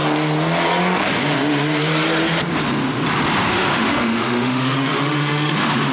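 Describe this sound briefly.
Mitsubishi Lancer Evolution rally car driven hard on a closed stage. Its engine note climbs and drops over and over as it accelerates, shifts gear and lifts off through several passes.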